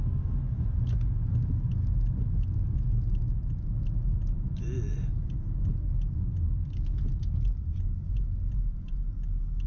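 Steady low rumble of a 1997 Toyota Mark II Grande 2.5 (JZX100) being driven, heard from inside the cabin as engine and road noise from its 2.5-litre straight-six and tyres. Faint light ticks are scattered through it, and a short voice-like sound comes about halfway.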